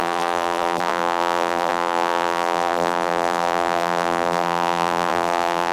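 Honda two-stroke shifter kart engine at racing speed, heard from an onboard camera. It revs up, falls back through a corner about half a second in, then pulls up again and holds high revs near the end.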